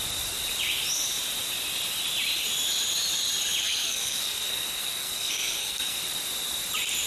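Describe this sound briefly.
Forest soundscape: an insect's steady high trill runs throughout.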